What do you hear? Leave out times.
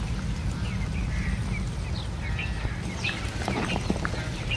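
Outdoor ambience with birds calling, some honking like fowl, over a steady low hum, with scattered short clicks and knocks.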